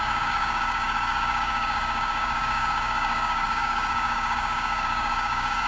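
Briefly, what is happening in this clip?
Off-road racing buggy engines idling with a steady hum.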